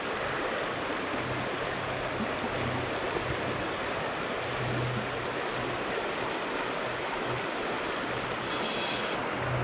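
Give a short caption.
River water flowing, a steady rushing hiss.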